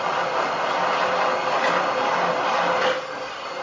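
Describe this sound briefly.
Hand-held immersion blender running steadily in a glass jug, whirring as it blends tahini, roasted garlic, lemon juice and oil into a thick emulsified sauce.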